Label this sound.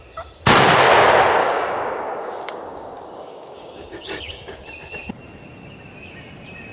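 turkey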